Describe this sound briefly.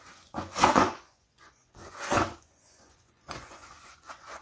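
A cardboard toy box with a clear plastic blister being torn open by hand: irregular ripping and crinkling.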